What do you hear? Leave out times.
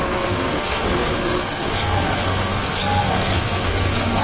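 Steady background rumble and hiss, with many quick, high chirps and short downward notes from small birds throughout.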